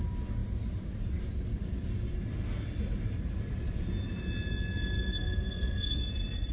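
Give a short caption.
Freight train's tank cars rolling past with a steady rumble of wheels on rail.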